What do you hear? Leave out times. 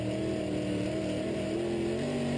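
Dirt-track race car's engine heard from inside the cockpit, running on steady throttle.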